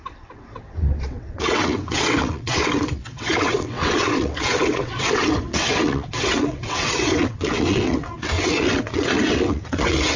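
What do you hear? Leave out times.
A cow being milked by hand.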